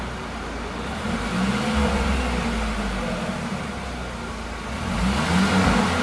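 Mercedes-AMG GLC300's turbocharged four-cylinder engine revved twice through a Fi catback exhaust and 200-cell downpipe with the exhaust valves closed. It idles between the revs, which come about one and a half seconds in and again near the end.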